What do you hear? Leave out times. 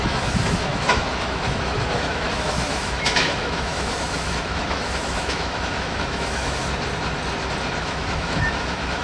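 Steady engine rumble from a rail maintenance car standing on the track, with a few sharp metallic clinks and knocks from work on the overhead contact wire.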